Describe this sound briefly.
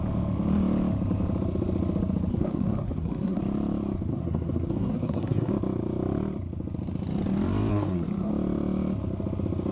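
Yamaha WR dirt bike engine heard from on board, revving up and down on and off the throttle through the turns, with brief drops as the throttle is shut off.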